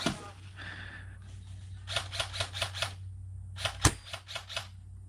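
Airsoft gunfire: quick runs of snapping pops, with one louder, sharp crack a little past three and a half seconds in.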